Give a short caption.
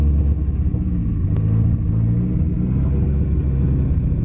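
Nissan 240SX (S13) engine running just after being started, heard from inside the cabin. Its speed wanders up and down, between roughly 1,200 and 2,000 rpm on the tachometer, instead of settling to a steady idle.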